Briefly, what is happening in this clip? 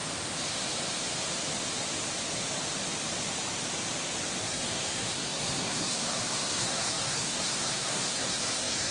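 Steady, loud rush of a wide multi-tiered waterfall pouring over rock ledges into a pool.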